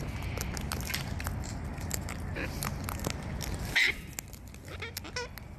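Cockatoos feeding: scattered sharp clicks and crunches of beaks cracking seed. One louder short burst comes about four seconds in, followed by a faint wavering bird call.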